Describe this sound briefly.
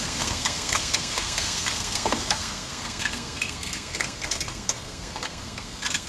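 Steady wind-and-rain noise with water washing over a flooded street, and scattered scrapes and clicks as debris is cleared from a storm drain grate.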